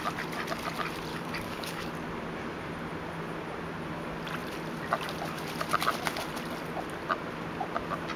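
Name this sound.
duck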